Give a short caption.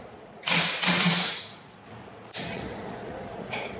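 Cordless impact wrench running in several short bursts as it backs out the steel bolts holding the aluminium discharge manifold of an air-operated double-diaphragm pump.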